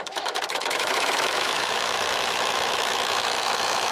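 Massey Ferguson 350 tractor's three-cylinder diesel engine cranked on its electric starter, catching within about a second and settling into a steady idle.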